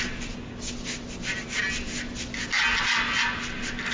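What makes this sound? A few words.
scraping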